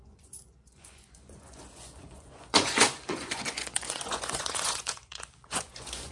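Packaging crinkling as it is handled. It starts with a sudden loud crinkle about two and a half seconds in, goes on for about three seconds, and ends with one more sharp crackle.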